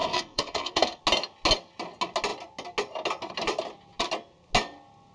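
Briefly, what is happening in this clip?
Metal tool striking the rear axle and axle bolt of a moped.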